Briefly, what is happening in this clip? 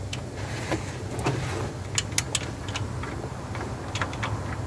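Light, irregular metallic clicks and clinks of a steel double-row timing chain on a Nissan YD25 diesel engine being handled over its sprockets by gloved hands.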